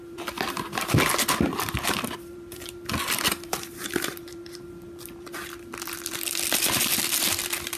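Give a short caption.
Trading-card pack wrappers being torn open and crinkled in several rustling bursts.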